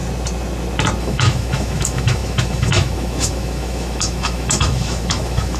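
Small screwdriver turning the mounting screws on the back of a graphics card, giving a scattering of sharp, irregular clicks and ticks as the tip works in the screw heads.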